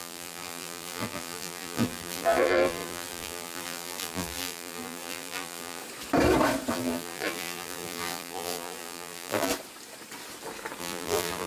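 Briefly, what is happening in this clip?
Kitchen work: scattered clinks, knocks and scrapes of utensils against pots and dishes over a faint steady hiss.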